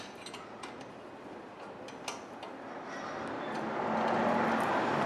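A few sharp metallic clicks from a 14 mm wrench tightening the brake caliper's slide-pin bolts. About three seconds in, a steady rushing noise swells up and becomes louder than the clicks.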